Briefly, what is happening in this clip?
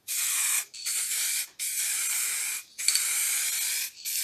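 Spray paint hissing from the nozzle in repeated short bursts as metal parts are coated.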